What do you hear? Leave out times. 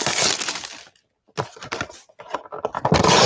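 A cardboard trading-card blaster box being cut and torn open by hand, its wrapping and cardboard tearing and crinkling in two long spells.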